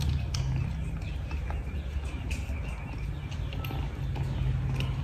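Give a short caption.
Kittens crunching dry kibble: small irregular crunches and clicks.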